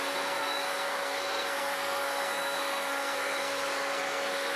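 Leaf blower running steadily with a high whine.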